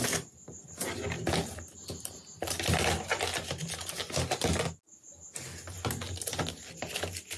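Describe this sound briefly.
Small plastic toy pieces clicking and tapping as hands handle them and a plastic case.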